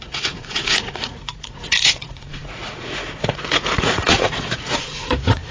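A small blade slitting the tape on a cardboard box, then the cardboard lid lifted and folded open: scattered scrapes and rustles, with a few sharp cardboard knocks between about three and five seconds in.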